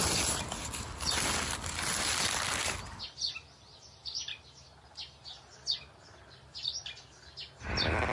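Rustling and crackling of leaves and undergrowth for about three seconds. Then, in the quiet, a small bird chirps a series of short, high, falling notes.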